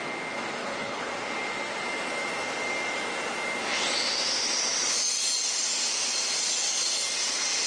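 Cincinnati Gilbert Model J CNC horizontal boring mill running, a steady rushing machine noise with a thin high tone. About three and a half seconds in, a high whine rises and then holds.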